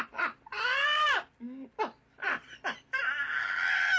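A woman laughing hard in high-pitched squeals: short choppy bursts of laughter and two long squealing cries, the second one near the end and the longer of the two.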